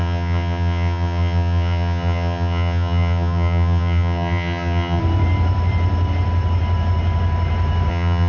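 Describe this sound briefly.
Sri Lanka Railways M11 diesel locomotive passing at slow speed, its engine giving a heavy, pulsing low throb.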